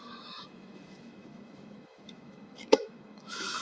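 Cardboard product box being handled and scraped while the tape sealing it is worked at: a faint scrape at the start, one sharp click about three seconds in, and a short rasping scrape just before the end.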